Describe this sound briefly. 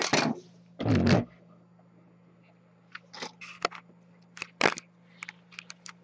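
Handling the perforated build plate of an UP! Plus 2 3D printer: scattered clicks, taps and scrapes as it is unclipped and slid off the platform, over a steady low hum.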